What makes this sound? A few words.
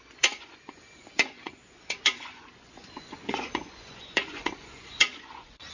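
wok spatula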